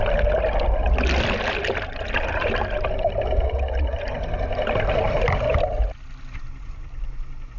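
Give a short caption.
Underwater sound through a GoPro's housing: muffled rushing, gurgling water with a steady hum.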